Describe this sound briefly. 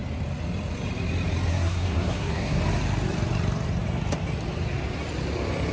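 Roadside traffic ambience: a steady low rumble of passing motor vehicles.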